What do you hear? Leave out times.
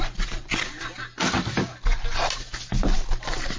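Plastic wrapping being torn and crinkled off a sealed box of Pro Set Power basketball cards, in separate ripping bursts.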